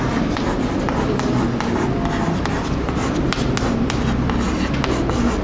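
Chalk writing on a chalkboard: a run of quick taps and scratches as words are chalked up, over a steady low hum in the room.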